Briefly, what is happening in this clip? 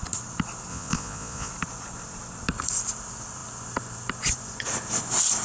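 A pen tip tapping and scratching while words are written by hand.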